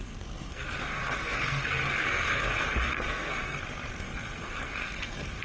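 Swimming-pool water splashing and sloshing as people swim near the waterline, louder from about a half to three and a half seconds in, with a couple of small knocks.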